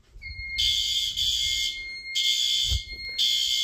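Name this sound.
fire alarm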